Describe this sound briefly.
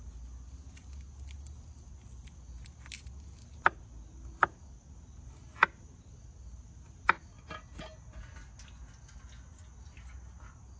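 A knife cutting lemon on a wooden cutting board.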